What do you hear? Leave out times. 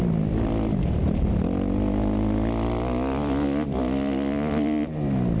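Motocross dirt bike engine revving hard while ridden around a dirt track, its pitch climbing and dropping again and again as the rider accelerates, shifts and backs off for corners.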